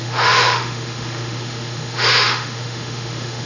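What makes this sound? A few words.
breathing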